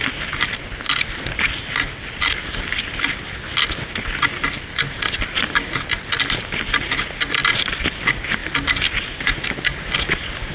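Cross-country skis and poles on snow: an irregular run of crisp clicks and crunches, several a second, as poles plant and skis stride.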